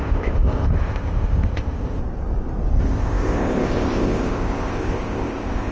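Wind buffeting the microphone over choppy sea water, with waves lapping; a steady rushing noise throughout.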